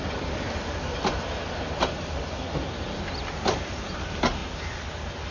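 Bangladesh Railway intercity passenger coaches rolling past close by: a steady low rumble with sharp wheel clacks, two pairs of clacks each about three-quarters of a second apart.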